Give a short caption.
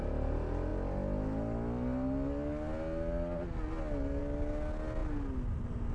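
Bajaj Pulsar RS 200's single-cylinder engine under way, its note climbing and dropping several times as the bike accelerates through the gears. Wind rumble on the microphone underneath.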